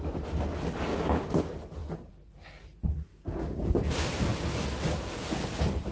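Inflated latex balloons being handled: two sharp taps about a second in, then a hissing rub of balloons against each other from about three and a half seconds in as a cluster is picked up.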